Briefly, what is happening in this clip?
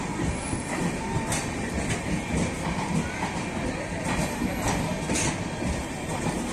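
Passenger coaches of a departing express train rolling past: a steady rumble of wheels on the rails with occasional sharp clicks from the rail joints.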